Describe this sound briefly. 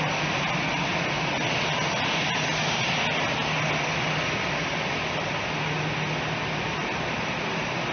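Jet airliner engines: a steady rushing roar with a faint high whine.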